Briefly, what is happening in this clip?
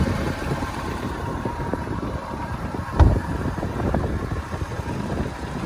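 3.0-litre MerCruiser inline four-cylinder boat engine idling steadily just after a warm start, turning over cleanly.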